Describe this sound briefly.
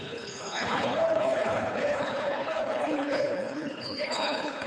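A basketball being dribbled and bouncing on a hardwood gym floor during play, with players' voices, echoing in a large gymnasium.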